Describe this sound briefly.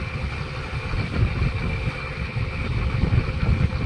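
Mechanised fishing boat's engine running steadily, with a steady high whine through it, over sea water rushing and churning against the hull as the trawl net is hauled in.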